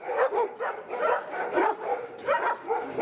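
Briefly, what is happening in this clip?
A pack of kennelled shelter dogs barking and yipping together, many voices overlapping in a loud, unbroken chorus.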